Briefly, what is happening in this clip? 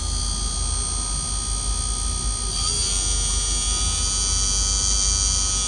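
Brushed DC motor with a drill bit in its shaft, running freely with a steady whine.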